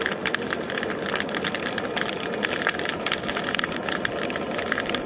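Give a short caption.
Underwater ambient sound picked up by a submerged camera: a steady, dense crackling hiss with a few faint steady tones, and a few soft low thumps.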